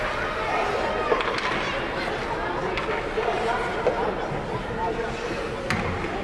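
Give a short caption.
Indistinct voices of spectators chatting in an ice rink, with a few short sharp knocks from the ice.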